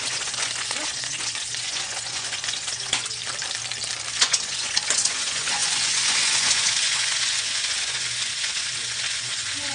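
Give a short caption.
Frozen edamame pods sizzling in hot grapeseed oil in a wok, with the ice on the pods spitting in the oil.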